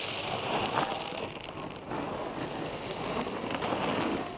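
Steady rain falling and pattering on surfaces.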